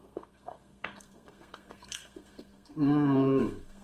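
Chewing a soft takoyaki ball, with small wet mouth clicks. About three seconds in comes a loud hummed 'mmm' of enjoyment that dips in pitch as it ends.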